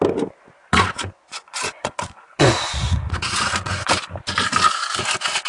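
Handling noise: several short knocks, then steady scraping and rubbing from about two and a half seconds in, as plastic cups and containers are moved about.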